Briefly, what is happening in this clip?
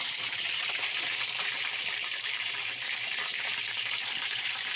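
Chicken pieces deep-frying in a wok of hot oil: a steady sizzle with many small crackles and pops.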